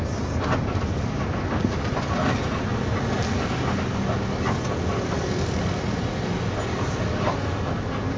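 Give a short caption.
Intercity bus heard from inside the cabin while driving: a steady low engine and road drone, with scattered clicks and rattles from the bodywork throughout.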